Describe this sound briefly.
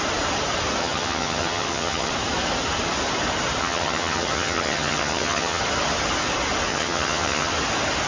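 Burney Falls, a tall waterfall, pouring into its plunge pool: a loud, steady rush of falling water.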